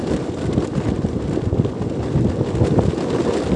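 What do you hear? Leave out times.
Wind buffeting the microphone of a moving camera.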